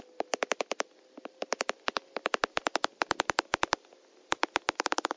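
Steel plate hand tamper striking a sand base over and over: rapid, sharp, evenly spaced thuds, about nine a second, in runs broken by brief pauses.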